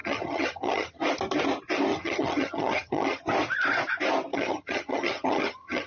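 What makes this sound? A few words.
scraping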